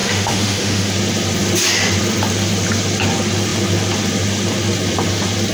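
Mutton pieces sizzling steadily in oil and spices in a kadai, the slow frying of a kosha mangsho. There is a brief louder hiss about one and a half seconds in and a few faint ticks.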